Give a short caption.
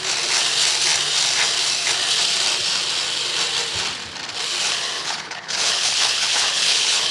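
Motorized equine dental float with a small carbide ball burr grinding a horse's molar to round off the bit seat. It makes a steady, high, hissing grind that lets up briefly a couple of times.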